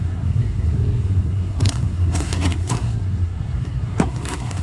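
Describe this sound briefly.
Toy RC rock crawler driving, its small electric gear motors whirring and its rubber tyres rolling on a hard court.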